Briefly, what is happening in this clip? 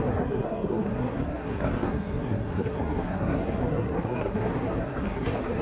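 CSX intermodal freight train's double-stack container cars and trailer flatcars rolling past, their wheels running steadily on the rails.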